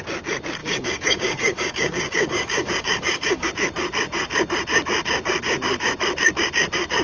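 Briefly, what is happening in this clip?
Bow drill fire-lighting: a wooden spindle spun by a corded bow grinds in a notched wooden hearth board. It makes a fast, even rasping rub, hot enough to send up smoke as the friction works toward an ember.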